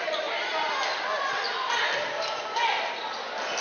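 Gymnasium crowd murmur with a basketball being dribbled on a hardwood court during play, a few faint thuds scattered through it.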